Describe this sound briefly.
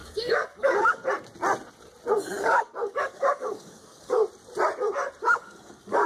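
Several dogs barking in quick, overlapping bursts.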